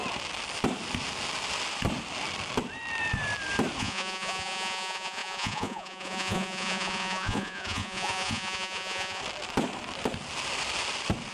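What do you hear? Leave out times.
Fireworks display.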